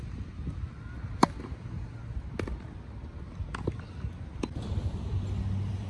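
Tennis rackets striking a ball back and forth in a rally, a sharp pop about every second, the loudest about one and a half seconds in. A low rumble lies underneath, and a low steady hum joins about five seconds in.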